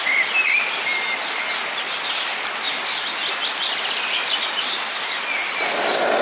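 Outdoor ambience: birds chirping and whistling over a steady hiss, with a noise swelling up near the end.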